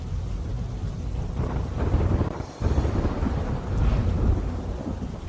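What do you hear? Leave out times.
Fast floodwater of a river in spate rushing and churning: a steady heavy rushing noise with a deep rumble.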